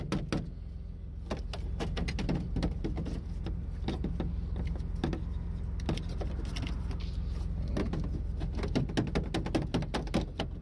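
Excavator engine running steadily in the cab, under a string of sharp knocks and thumps as a hand bangs and handles the cab's plastic panel around a heater that won't warm the cab. The knocks thin out near the end.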